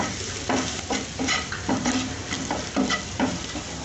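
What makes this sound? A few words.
stirring spatula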